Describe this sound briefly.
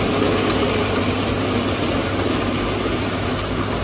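N gauge model trains running along the track: the hum and rattle of their small electric motors and wheels.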